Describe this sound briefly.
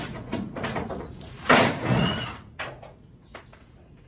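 Scattered knocks and clanks from hands-on work around a pickup's rear end, mixed with stretches of indistinct talk.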